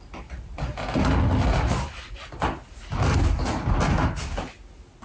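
Bare feet stepping and turning on a hardwood floor, dull thuds and knocks in two spells of about a second each.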